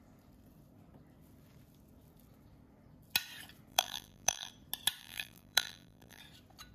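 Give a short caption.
Metal spoon scraping minced plant-based meat out of a ceramic bowl.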